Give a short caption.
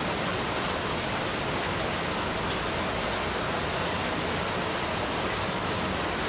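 Steady rain falling, an even hiss.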